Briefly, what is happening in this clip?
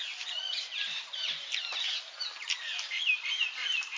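Small birds chirping and chattering without pause, mixed with scattered short clicks.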